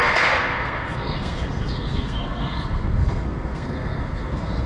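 Busy street traffic rumbling steadily. It opens with a loud, sharp hiss that fades out within about a second, followed by a few short, high, falling squeaks.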